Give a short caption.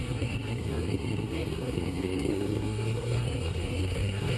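BMW motorcycle engine heard from a camera mounted on the bike, running steadily with a low rumble.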